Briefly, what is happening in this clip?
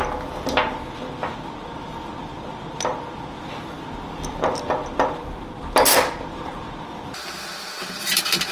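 Metal tools and workpieces handled on a workbench.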